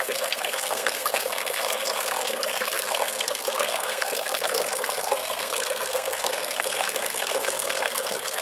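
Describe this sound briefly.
Small decorative garden fountain running on its electric pump: a thin stream of water pouring steadily from the spout and splashing into the basin.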